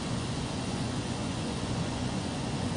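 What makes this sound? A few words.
ambient noise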